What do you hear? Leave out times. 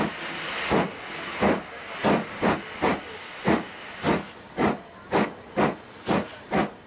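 FS Gr. 625 steam locomotive pulling away from a standstill.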